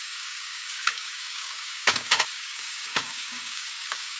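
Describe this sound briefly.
Clicks and crinkles of a thin plastic food tray as raw shrimp are handled and peeled, over a steady high hiss.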